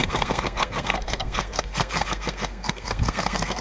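Airsoft electric replica rifle firing on full auto: a fast, even rattle of shots.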